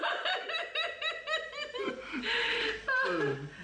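A woman and a man laughing: a quick run of chuckles, about five a second, then a breathy burst of laughter and a falling squeal near the end.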